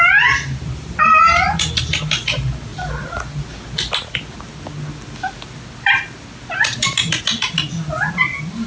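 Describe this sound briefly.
Domestic cat meowing: three meows in quick succession, each bending up and down in pitch.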